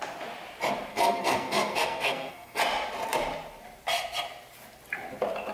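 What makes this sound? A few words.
hand plane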